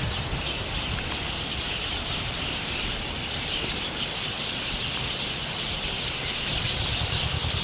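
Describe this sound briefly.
A flock of small birds hidden in a tree, chirping in a dense, continuous chorus.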